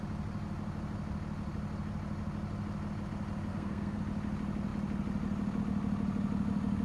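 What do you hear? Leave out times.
2019 International MV rollback truck's Cummins diesel engine idling steadily.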